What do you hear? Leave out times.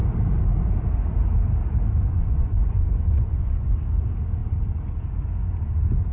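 Car driving, heard from inside the cabin: a steady low rumble of engine and tyre road noise.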